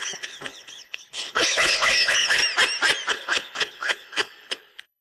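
High-pitched human laughter: a quick run of short 'ha' bursts, about four a second, starting about one and a half seconds in and fading away over the next three seconds.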